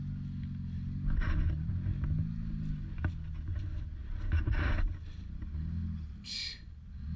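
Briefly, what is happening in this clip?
Lada Niva engine revving up and down in low gear as the car climbs a rough forest track, its pitch rising and falling several times.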